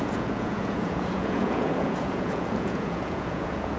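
Steady city street noise: an even hum of traffic.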